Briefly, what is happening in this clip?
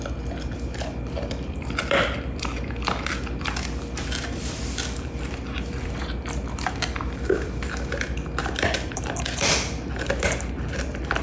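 Belgian Malinois chewing a beef rib bone.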